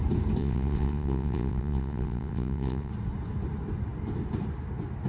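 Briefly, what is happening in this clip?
A diesel locomotive running light along the track, its wheels clicking irregularly over rail joints over a low rumble that fades steadily as it moves away.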